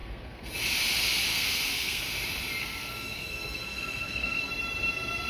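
9000 series electric train: a sudden hiss comes in about a second in, followed by several steady high whining tones from the train's traction equipment over a low rumble.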